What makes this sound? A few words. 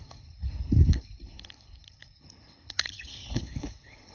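camera handling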